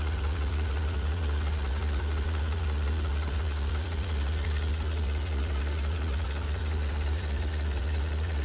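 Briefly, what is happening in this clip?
Porsche 981 Cayman GT4's 3.8-litre flat-six idling steadily with a strong low hum, running on a newly fitted high-pressure fuel pump.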